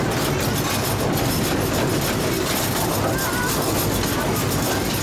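A 15-inch gauge miniature passenger train running steadily, heard from aboard one of its cars: wheels rolling and clattering on the track.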